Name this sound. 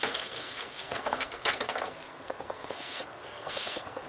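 pizza peel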